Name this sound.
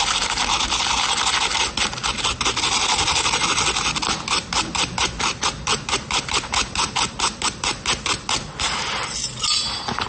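scraping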